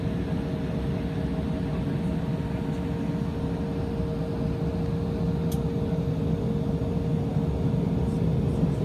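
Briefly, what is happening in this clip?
Cabin noise inside an Embraer 175 taxiing.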